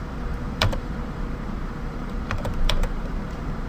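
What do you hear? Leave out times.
Irregular clicking of a computer keyboard and mouse, single clicks and short clusters.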